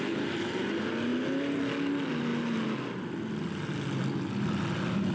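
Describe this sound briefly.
Several demolition-derby mini trucks and SUVs with their engines revving up and down over one another, with a few sharp metal crashes as the vehicles ram each other.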